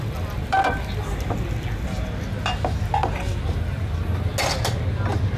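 Plates and metal tongs knocking and clinking a few times as grilled chicken is lifted off the grill and serving plates are set down on the table, over a steady low hum.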